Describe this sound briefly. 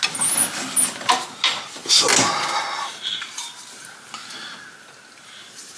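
Knocks, clicks and rubbing from fitting a serpentine drive belt over the engine's pulleys while the spring-loaded tensioner is held back with a long breaker bar.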